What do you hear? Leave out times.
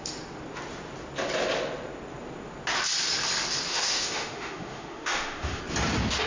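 Coin pusher machine with coins clicking and clattering.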